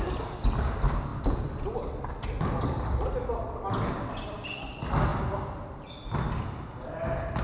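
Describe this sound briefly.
A volleyball being hit and bouncing on a wooden gym floor: repeated sharp thuds, with players' voices calling out in a reverberant hall.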